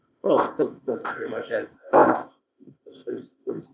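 A person's voice: several short vocal stretches without words that the recogniser could make out, the loudest about two seconds in and fainter ones near the end.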